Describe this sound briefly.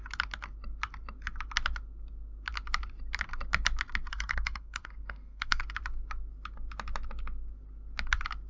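Typing on a Kemove Snowfox 60% mechanical keyboard fitted with Akko Rose Red linear switches and Epomaker Iceberg XDA-profile keycaps, its case tape-modded and its stabilisers modded.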